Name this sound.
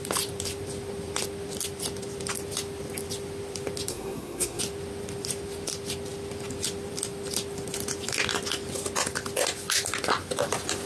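slime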